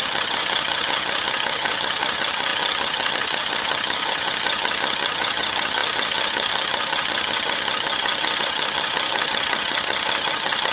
Sound effects > Vehicles
dv6 idle outside
Diesel V6 engine idling, taken outside the car with the hood open (~1m away). Recorded with my phone.
car, diesel, engine, idle, motor, v6